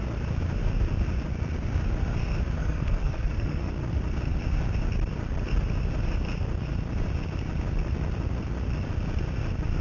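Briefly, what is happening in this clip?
Wind rushing over the microphone of a camera carried by a skier moving downhill, a steady low rumble with a fainter hiss above it.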